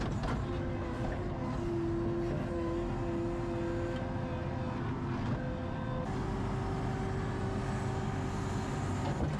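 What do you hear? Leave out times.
ASV RT-40 compact track loader running under load, heard from inside its cab.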